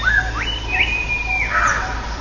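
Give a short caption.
Several wild birds calling in open woodland.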